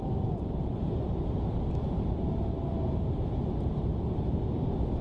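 Airplane cabin noise in flight: a loud, steady rumble of engines and rushing air heard from inside the cabin.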